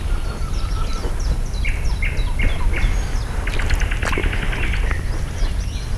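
Woodland birds singing: a run of short chirps, then a rapid trill of quickly repeated notes lasting about a second and a half, over a steady low rumble and a few sharp clicks.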